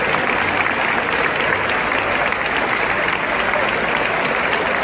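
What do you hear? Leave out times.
Steady applause from a large group of people clapping, the choir among them.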